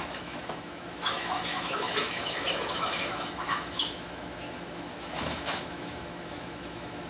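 Liquid splashing and trickling for about three seconds, then a second short splash a little later.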